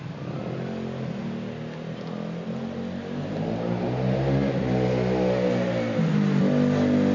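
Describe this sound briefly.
A cat growling.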